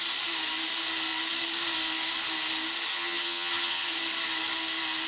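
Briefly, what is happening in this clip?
Small battery-powered electric motor of a model drawbridge running steadily as it winds the deck up, with a constant whir and a steady low hum.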